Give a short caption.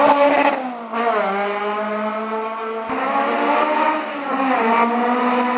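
Rally car engines at high revs, the pitch climbing and dropping again and again as the drivers accelerate and shift gear. The sound changes abruptly a few times.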